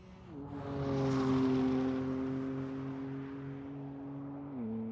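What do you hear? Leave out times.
Twin-turbo straight-six engine of a 2014 BMW M3/M4 at speed on a race track.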